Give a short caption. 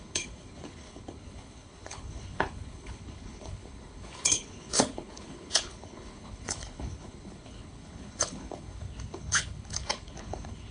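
A child eating stir-fried noodles with wooden chopsticks: soft chewing and slurping, with scattered sharp clicks of the chopsticks against the plate.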